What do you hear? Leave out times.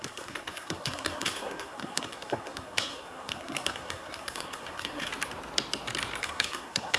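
Typing on a MONKA AE98 gasket-mounted mechanical keyboard with PBT keycaps and a PC plate.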